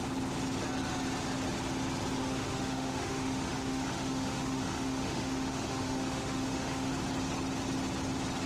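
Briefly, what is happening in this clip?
Wooden river boat's engine running steadily under way: an unbroken, even drone with a strong low hum.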